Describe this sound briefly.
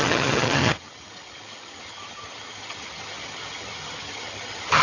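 A truck engine running under heavy rain on a wet road.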